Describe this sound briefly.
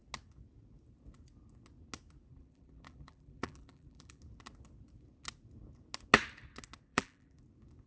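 Wood campfire of split logs crackling, with irregular sharp pops over a low steady rumble.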